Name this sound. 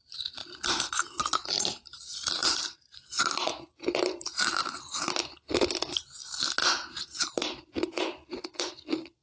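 clay chewing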